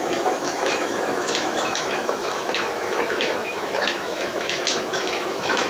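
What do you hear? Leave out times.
Model railway freight train rolling past: a faint steady running hum with many light, irregular clicks as the wagons' wheels run over the track.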